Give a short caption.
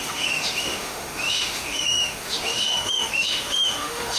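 Mute swan cygnets peeping.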